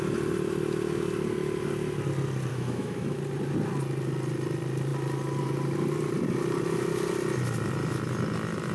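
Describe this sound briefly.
Small dirt-bike and quad engines running and revving.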